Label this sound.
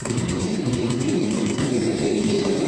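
chainsaw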